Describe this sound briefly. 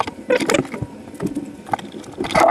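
Irregular clicks, knocks and rustles from hands handling clear plastic tubing and metal hose fittings while a water-cooling loop is connected up.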